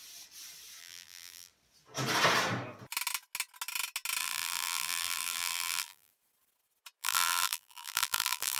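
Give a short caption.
Body hammer striking the bare steel front fender of a 1960 Pontiac against a dolly in quick runs of light blows, the sheet metal ringing, to work out a low spot and crease.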